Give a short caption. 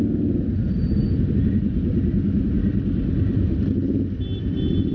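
Several motorcycle engines idling and pulling away slowly past at close range as a group sets off, a steady low rumble.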